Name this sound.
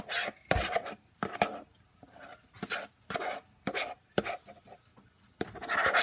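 spatula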